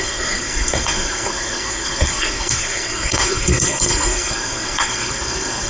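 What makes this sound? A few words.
computer keyboard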